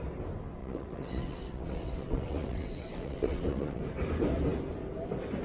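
Subway train running, a steady rumble and rattle of the car, with a faint high squeal of the wheels between about one and two and a half seconds in.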